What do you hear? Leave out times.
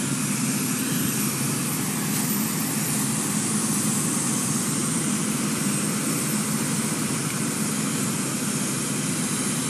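Steady rumble of vehicle engines running.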